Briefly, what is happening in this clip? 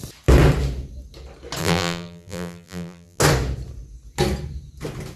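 A steady low rumble.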